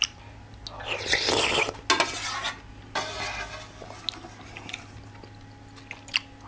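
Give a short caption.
Slurping spicy soft-tofu ramen broth close to the microphone: four long slurps.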